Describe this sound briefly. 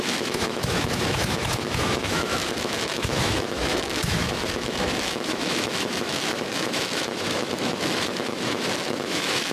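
Church bells pealing.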